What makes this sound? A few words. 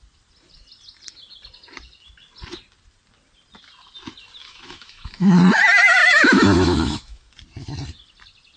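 horse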